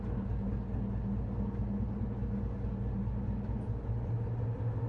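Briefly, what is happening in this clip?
Fishing boat's engine running steadily with a low hum.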